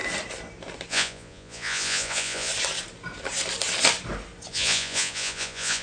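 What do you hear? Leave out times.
Paper notebook pages rustling as gloved hands leaf through them, in irregular bursts.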